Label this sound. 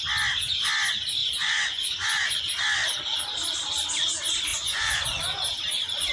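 baby bird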